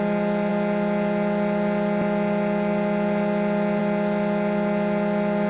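The Thunder Bay Kings' ice hockey goal horn sounding one long, loud, steady blast, a low note with many overtones.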